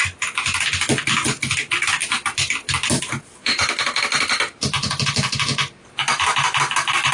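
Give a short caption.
Typing on a Tom680 (TM680) mechanical keyboard fitted with unlubricated Akko CS Lavender Purple tactile switches and PBT double-shot keycaps: a quick, steady clatter of keystrokes.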